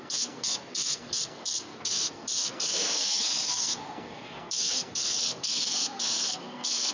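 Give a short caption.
Paint spray gun hissing as roof paint is sprayed onto tiles.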